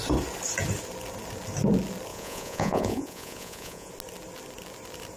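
Objects being handled in a kitchen: several dull knocks and clatters, the loudest about two seconds in, then one sharp click about a second later.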